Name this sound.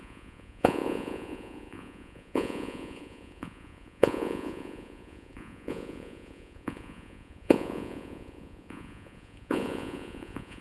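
tennis ball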